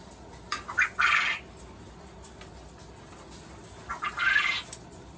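Coturnix quail calling twice from the cages, about three seconds apart. Each call is a harsh phrase of a couple of quick short notes and then a longer one.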